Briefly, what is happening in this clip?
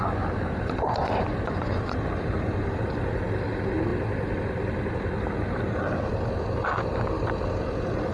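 Steady low rumble of an idling vehicle engine.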